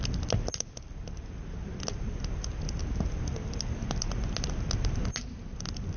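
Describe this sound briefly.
Wood campfire crackling.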